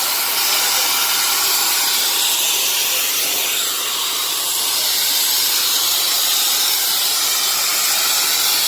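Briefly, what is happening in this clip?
A steady high-pitched hiss with faint voices underneath.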